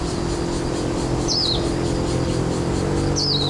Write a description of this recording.
Birdsong, Traffic Sound, Aircraft flying through, The weather is very hot, Train traveling through, Zoom H2n MS +XY